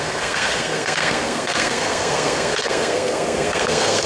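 Slalom gate poles being struck by a skier cross-blocking through the course: about eight sharp clacks, several in quick pairs, over a steady hiss.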